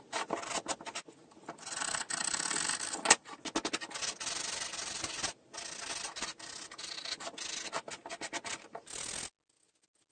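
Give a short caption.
Hand sanding scroll-sawn wooden cutouts with sandpaper.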